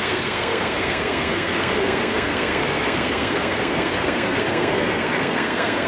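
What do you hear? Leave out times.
Freight cars of a long mixed train (covered hoppers and boxcars) rolling past at close range: steady, loud wheel-on-rail noise.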